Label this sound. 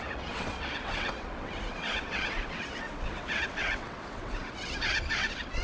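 bird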